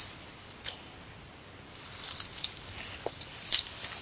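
Dry leaves and sticks rustling and crackling in short patches, with a sharp click at the start and a louder sharp click near the end.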